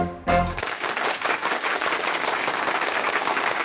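A live soul band ends on a couple of short chords, then from about a second in a crowd claps and applauds.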